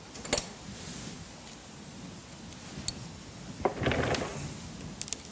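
Handling noise from wiring a Japanese white pine branch: a few sharp clicks of bonsai wire and branch being worked by hand, with a brief rustle about three and a half seconds in.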